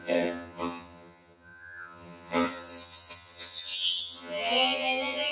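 A baby macaque squealing: a burst of shrill, very high squeaks and chirps about halfway through, the loudest sound here. It is followed by a longer, lower drawn-out cry near the end.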